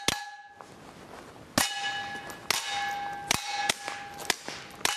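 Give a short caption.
Kel-Tec P17 .22 LR pistol fired suppressed in rapid strings.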